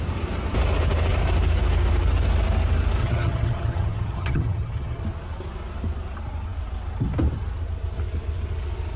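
Shuttle minibus engine running with a low rumble, louder for the first few seconds, with two short knocks about four and a half and seven seconds in.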